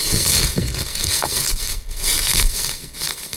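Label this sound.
fire starting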